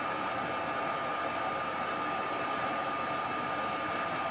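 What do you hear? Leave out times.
Reverse-osmosis plant machinery running: a loud, steady drone with a constant high whine that never changes.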